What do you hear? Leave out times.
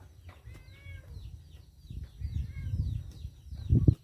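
A long-handled metal spade stabbing and prying into soil: dull thuds, scrapes and sharp ticks.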